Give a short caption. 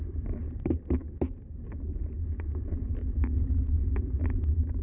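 Yeti SB130 mountain bike rolling over a gravel track: a steady low rumble from the ride, with scattered clicks and rattles from the bike over the rough surface.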